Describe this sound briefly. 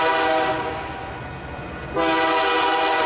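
Air horn of a Canadian Pacific GE AC44CW diesel locomotive leading a light-engine move, sounding the grade-crossing signal as it passes: two long blasts, a short one and a long one, the last the loudest.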